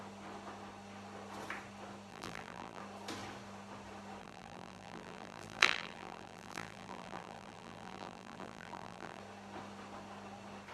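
Kitchen knife knocking on a wooden cutting board as onion is chopped, in slow, uneven strokes, with one louder knock about five and a half seconds in. A steady low hum runs underneath and stops near the end.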